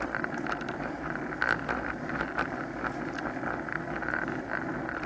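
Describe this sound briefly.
Riding noise picked up by a camera mounted on a road bike rolling on asphalt: a steady rush of wind and road noise with frequent small clicks and rattles.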